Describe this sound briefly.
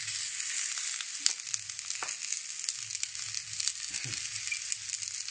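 Hot dogs and napa cabbage sizzling on a hot stovetop grill pan: a steady high hiss broken by scattered sharp pops and crackles, about half a dozen of them.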